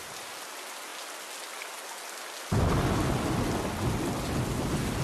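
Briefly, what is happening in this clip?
Steady rain with rolling thunder.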